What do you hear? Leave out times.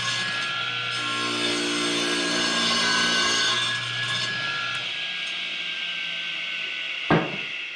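Radial arm saw running and cutting along a long wooden board.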